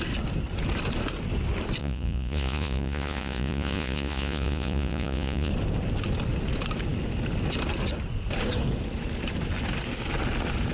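Vitus Dominer downhill mountain bike rolling fast down a dry dirt trail: a steady rush of wind on the microphone over tyre rumble and rattling from the bike, with a few sharp clunks over bumps, the loudest about two seconds in.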